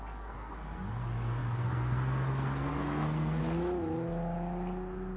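Nissan 370Z's V6 with an aftermarket DNA Motoring catback exhaust, driving past. The engine note swells and climbs as the car comes up, drops as it passes about two-thirds of the way through, then fades away.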